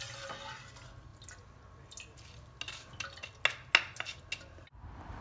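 A metal spoon stirring roasted chili flakes into hot garlic oil in a pot, with a brief hiss at the start and a run of sharp clinks of the spoon against the pot about three to four and a half seconds in. The sound stops abruptly near the end.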